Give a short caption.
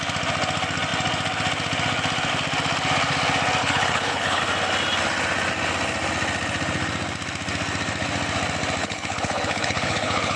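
Power tiller's single-cylinder diesel engine running steadily as the two-wheel tractor works through a flooded paddy field.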